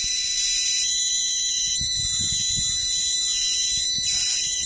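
Steady high-pitched electrical buzz and hiss from the spark gap of a running Don Smith-style high-voltage coil rig powered through an inverter, with thin whining tones held through it.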